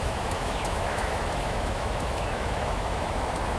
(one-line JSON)
{"title": "太湖, Kinmen County - At the lake", "date": "2014-11-04 16:12:00", "description": "At the lake, Birds singing, Wind, In the woods\nZoom H2n MS+XY", "latitude": "24.44", "longitude": "118.43", "altitude": "22", "timezone": "Asia/Taipei"}